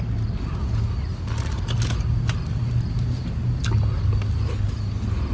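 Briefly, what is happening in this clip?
Close chewing and mouth sounds of someone eating with his fingers: scattered short crisp clicks at irregular intervals over a steady low hum.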